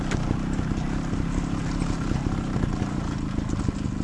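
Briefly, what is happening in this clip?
A bike ridden over a rough, rooty forest singletrack, heard from a camera mounted on the rider or bike. There is continuous rattling and jolting over the ground, with a steady low hum underneath that wavers slightly.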